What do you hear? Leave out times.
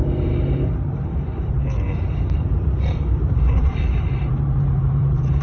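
Car engine heard from inside the cabin, running steadily at low revs.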